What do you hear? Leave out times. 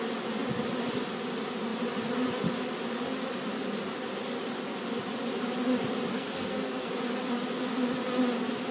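Steady buzzing hum of many honey bees flying around an opened hive, with a couple of light knocks.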